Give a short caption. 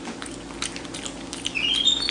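Capuchin monkey chewing spaghetti and smacking its lips, with quick wet clicks and a few short high rising squeaks from its mouth.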